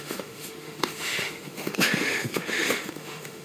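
Zipper on a soft-sided pet carrier being pulled open in a few short, halting pulls, with small clicks from the metal zipper pulls.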